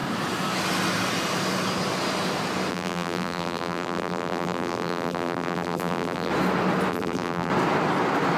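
Steady road traffic noise from nearby roads, growing gradually louder.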